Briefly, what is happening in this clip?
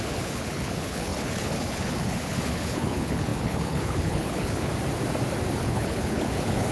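Fast mountain river rushing over rapids: a steady, dense water noise.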